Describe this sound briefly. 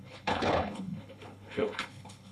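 Knocks and clatter of a heavy metal-cased network switch and its accessories being handled on a tabletop: a few separate knocks.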